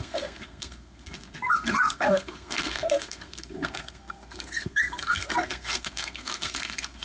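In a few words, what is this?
puppy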